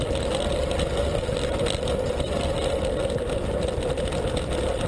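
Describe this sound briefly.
Steady wind rush on the microphone of a handlebar-mounted action camera on a road bike moving at speed.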